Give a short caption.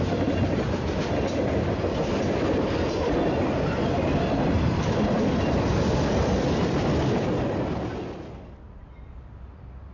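Norfolk Southern diesel freight locomotives sounding their multi-tone air horn in three long blasts, a warning for the grade crossing.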